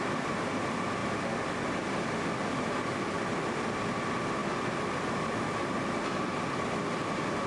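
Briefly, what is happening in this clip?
Fruit-juice processing line running: the steady, unchanging noise of electric motors and pumps, with a constant high whine over it.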